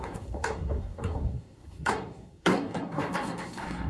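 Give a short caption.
Plastic drain pipe and fittings being handled and pushed into place: several sharp knocks amid scraping and rustling.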